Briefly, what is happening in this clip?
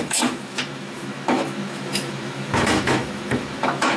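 Hand ratchet clicking in short, irregular bursts as bolts are worked out of a steel tractor seat pan, with pauses between the runs of strokes.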